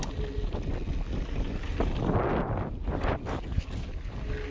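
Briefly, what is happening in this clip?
Wind buffeting the camera microphone on a fast mountain bike descent, with the tyres rolling over a dirt trail and the bike rattling over bumps. Several sharp knocks stand out, from the bike hitting roots or bumps.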